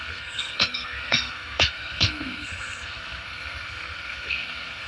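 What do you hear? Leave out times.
Hammer striking the tops of thin wooden stakes, driving them into the soil.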